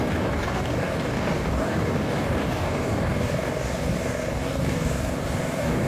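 Small motorboat's engine running steadily while the boat is under way, a constant drone with no change in speed.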